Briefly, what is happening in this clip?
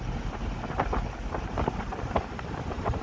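Wind buffeting the microphone over the low rumble of a moving vehicle on the road, with scattered light clicks and rattles.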